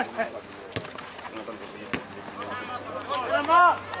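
Players shouting on an outdoor football pitch: short calls at the start and a loud one near the end. Two sharp knocks about a second apart in the middle, typical of the ball being kicked.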